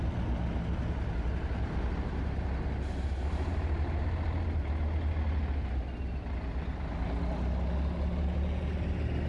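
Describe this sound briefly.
Classic lorry engines running as trucks pull away and drive past.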